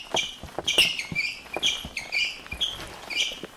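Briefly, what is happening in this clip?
Show choir performing a sports-themed number.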